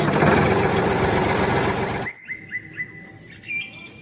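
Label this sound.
birds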